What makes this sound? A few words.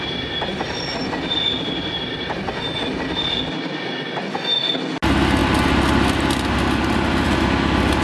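rail welding machine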